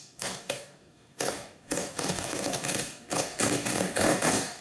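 Utility knife slicing through packing tape on a cardboard box: a few sharp clicks, then a longer run of scratchy cutting strokes along the seam.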